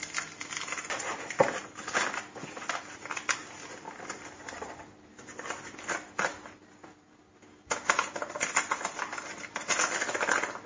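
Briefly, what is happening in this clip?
Paper and foil food packaging rustling and crinkling in the hands, with irregular small clicks and taps, as a seasoning sachet is torn open and white starch is squeezed and shaken from its paper packet onto minced meat in a bowl.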